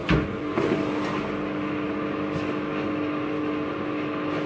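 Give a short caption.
Front-loading washing machine starting a wash: a click.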